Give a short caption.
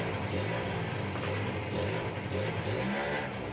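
Junak 806's 50cc two-stroke scooter engine running on a newly fitted carburettor, blipped up and down repeatedly.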